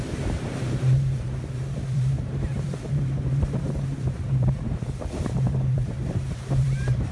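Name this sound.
motorboat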